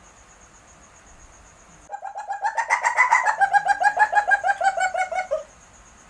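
Palm civet in heat giving its mating call: a rapid string of clucking pulses, about eight a second, starting about two seconds in and lasting about three and a half seconds, rising slightly in pitch and then falling toward the end. A faint steady high tone sits under the quiet before it.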